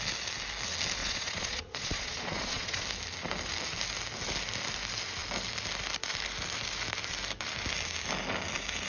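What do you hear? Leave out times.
Stick (shielded metal arc) welding with a 200 A inverter welder: the electrode's arc crackling steadily, with a few brief breaks.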